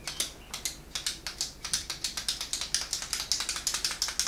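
Ballpoint pen clicked over and over, a few separate clicks at first, then quickly and steadily, several a second.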